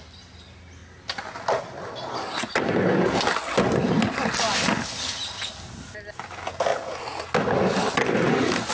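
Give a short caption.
Skateboard wheels rolling over plywood ramps and rough ground, with repeated sharp clacks and thuds as the board hits and lands.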